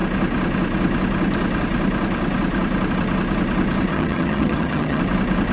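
Bharat Benz 4023 truck's six-cylinder unit-pump diesel engine idling steadily, heard from inside the cab. It is running with one cylinder dead, which the mechanic traces to a faulty injector nozzle in cylinder 5.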